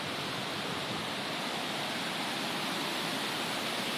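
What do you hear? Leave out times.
Steady rushing of a creek in flood, its fast brown water running high over its banks.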